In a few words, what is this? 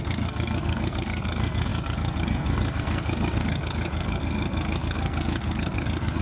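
aircraft engine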